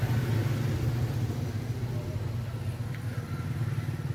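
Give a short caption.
A Philips mixer grinder's bare universal motor running on the bench with a steady, rough low hum, sparking more than it should.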